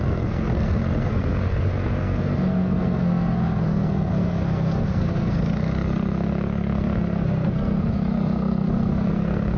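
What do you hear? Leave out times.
Racing go-kart engine heard from on board at race pace.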